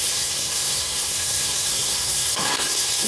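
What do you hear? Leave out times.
Beef burger patties sizzling steadily on a hot grill as they are flipped with a metal spatula.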